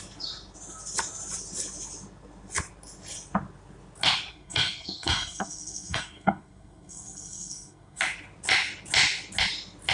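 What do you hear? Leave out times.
Kitchen knife cutting a carrot on a wooden chopping board.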